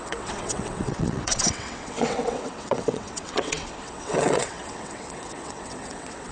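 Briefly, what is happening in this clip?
Mechanical clocks ticking, with scattered knocks and thumps from handling.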